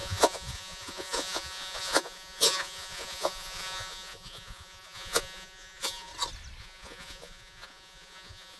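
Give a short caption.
Honey-marinated pork ribs sizzling as they fry in a wok, with a metal spatula scraping and clanking against the wok as they are stirred; the sizzle grows quieter in the later part.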